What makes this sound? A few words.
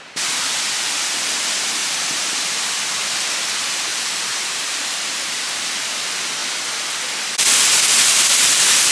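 waterfall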